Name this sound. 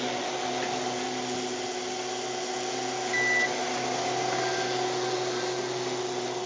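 skid-steer loader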